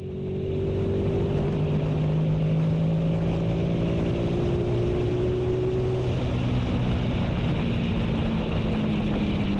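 Motorcycle engine running at a steady cruise on the road, its pitch drifting slowly, over a constant rush of wind and road noise; it fades in about a second in.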